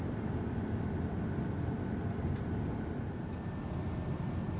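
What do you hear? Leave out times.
Steady cabin noise inside a Boeing 777-200ER airliner.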